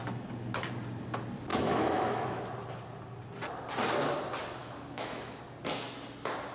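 Footsteps on a hard tiled floor, about one every 0.6 s. A heavy stairwell door clunks loudly with an echo a little under two seconds in, and again about four seconds in. Steps go on in the stairwell, over a steady low hum.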